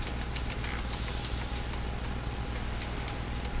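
Computer keyboard keys clicking as numbers are typed, each digit followed by the Enter key: several sharp clicks a second at an uneven pace, over a faint steady hum.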